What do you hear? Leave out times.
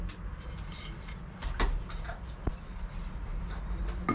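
Wooden parts being handled on a wooden tabletop: a few short knocks and clatters.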